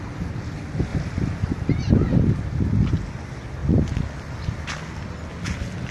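Wind buffeting the microphone in uneven gusts, with a brief high chirp about two seconds in.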